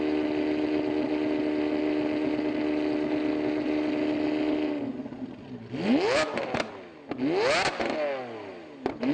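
Lamborghini Aventador LP700-4's V12 through a valved Fi Exhaust system, held at a steady high rev for about five seconds and then dropping off. It is then blipped three times in quick rising revs, with crackles and pops on the overrun between blips. The car is very loud.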